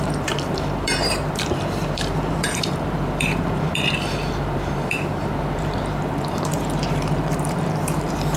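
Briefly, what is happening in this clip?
Metal fork clinking and scraping against a plate as it gathers chowmein noodles: scattered sharp clicks.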